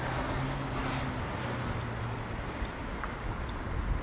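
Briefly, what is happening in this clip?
City road traffic.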